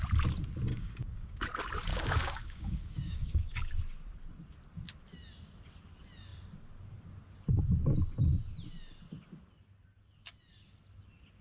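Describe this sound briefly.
Water splashing and sloshing around a fishing kayak in two noisy bursts, with small birds chirping faintly in the quieter stretch.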